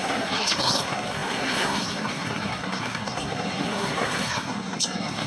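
Steady low rumble of the tow boat's engine idling while the skier waits in the water, with several short high bird chirps over it.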